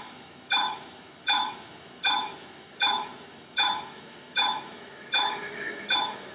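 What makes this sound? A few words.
ticking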